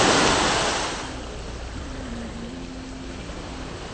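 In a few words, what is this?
waves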